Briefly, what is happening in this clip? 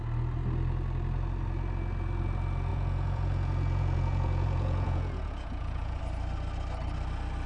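JCB 3DX backhoe loader's diesel engine running and pulling under changing load as the hydraulics work the arm and bucket. Its note rises and falls.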